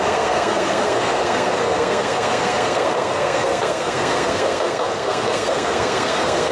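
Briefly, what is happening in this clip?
Alishan Forest Railway narrow-gauge train running through a tunnel: a steady, unbroken rumble and rattle of wheels and carriages.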